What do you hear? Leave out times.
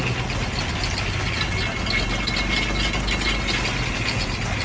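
Sugarcane juice crusher running, its metal gears and rollers clattering steadily as stalks are fed through and crushed.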